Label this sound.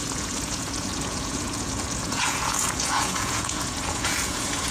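frying pan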